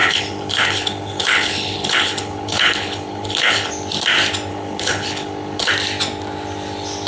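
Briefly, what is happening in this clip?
Kitchen knife chopping red chilies on a wooden cutting board.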